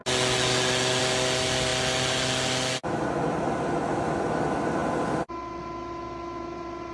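Steady workshop machine noise in short pieces cut together: each a steady hum with a few held tones, switching abruptly about every two to three seconds.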